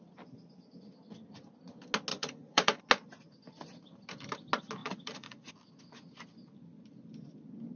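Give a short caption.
Scattered light knocks and clicks of wooden frame pieces being handled and fitted together, irregular and without a steady rhythm.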